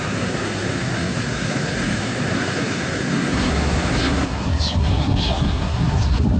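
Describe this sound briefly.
Outdoor street ambience: a steady hum of road traffic.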